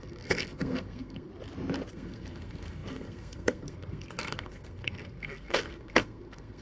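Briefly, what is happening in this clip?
Thin plastic slime tub and its lid being handled and pried open.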